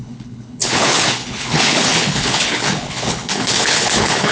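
Plastic grocery bags rustling and crinkling as they are handled and rummaged through, starting about a second in.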